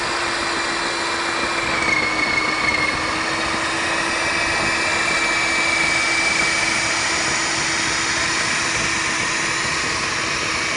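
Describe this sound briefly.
Diamond chimney-reaming rig's drill motor running steadily, turning a long shaft with a diamond cutting head down a brick flue. A steady high whine over a lower hum, the pitch sagging slightly now and then as the cutter loads up.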